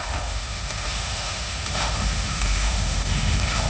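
Fried eggs and onion-tomato masala sizzling in a metal kadhai on a gas stove, while a flat metal spatula stirs and scrapes the pan. The stirring grows louder from about two seconds in.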